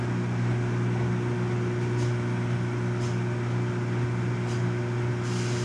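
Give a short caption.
Steady electrical hum of a running appliance motor, with brief rustles now and then as cats paw at clothes.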